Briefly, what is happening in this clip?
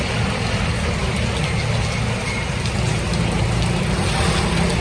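Heavy rain pouring steadily onto a flooded street, with the low rumble of passing motor traffic underneath.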